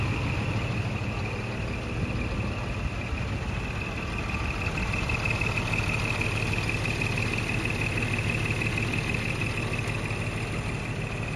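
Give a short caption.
Scania G420 hook-lift truck's straight-six diesel idling steadily, with a steady high whine over the engine note.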